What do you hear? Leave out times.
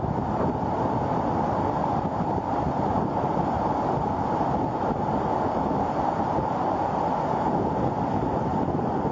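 Steady, loud rush of a Colorado River whitewater rapid pouring around boulders.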